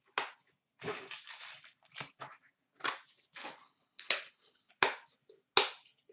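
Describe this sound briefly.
Cellophane shrink wrap crinkling and tearing in short crackles as it is cut and peeled off a sealed hockey card box, with clicks from the box being opened and handled.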